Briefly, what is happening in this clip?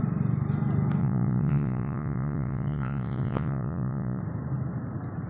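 Massey Ferguson 385 tractor's diesel engine running under load as the tractor backs down loading ramps.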